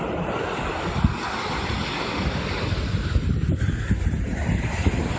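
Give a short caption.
Small sea waves breaking and washing up a sandy beach, with wind buffeting the microphone.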